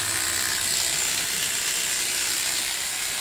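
Electric hair clippers running steadily with a hiss as they cut a customer's hair.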